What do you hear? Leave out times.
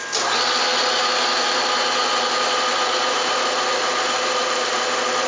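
Bridgeport milling machine running with a steady whine as its spindle drives a center drill into a metal plate, starting a hole.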